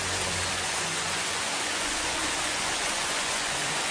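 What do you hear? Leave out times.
Steady rain falling on garden leaves and grass: an even hiss of many drops, with a faint low hum that comes and goes underneath.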